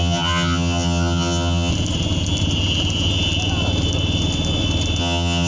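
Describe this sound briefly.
A pack of motorcycles running steadily at low speed.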